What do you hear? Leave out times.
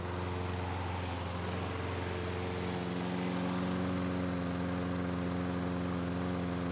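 Briggs & Stratton Quantum single-cylinder engine on a Toro Recycler walk-behind mower running at a steady speed.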